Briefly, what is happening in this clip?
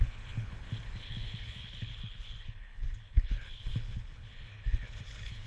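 Wind buffeting an action camera's microphone during a fast ski descent, a steady rumble with irregular thumps.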